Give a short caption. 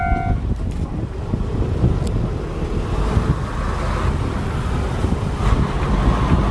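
Taiwan Railways Chu-Kuang Express coaches running past, their wheels clicking rapidly over the rail joints, the clatter easing as the train draws away.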